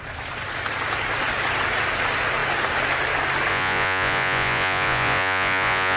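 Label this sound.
audience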